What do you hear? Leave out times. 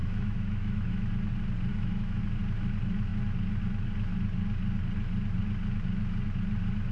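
A heavy engine idling steadily: a loud, low, even drone with a fine regular pulse that does not change.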